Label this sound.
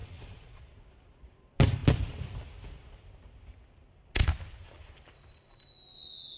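fireworks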